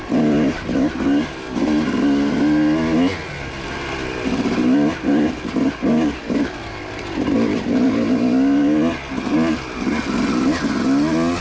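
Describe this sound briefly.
Yamaha YZ250 single-cylinder two-stroke dirt bike engine riding a trail, revving up and dropping back again and again as the throttle is worked on and off.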